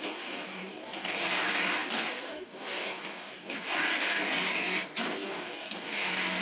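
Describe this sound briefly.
Rixiong industrial bartack sewing machine tacking belt loops onto denim jeans.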